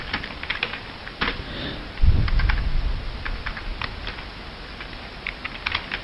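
Computer keyboard being typed on: faint, scattered key clicks as a few words are entered. About two seconds in there is a louder, dull low thump.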